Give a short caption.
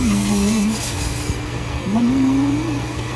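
Car-wash equipment running with a steady hum under a high hiss.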